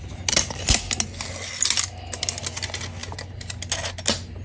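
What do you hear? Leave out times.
Irregular sharp clicks and light taps, about nine of them and unevenly spaced, from a tape measure being handled and set against the metal of an electric scooter's opened hub motor.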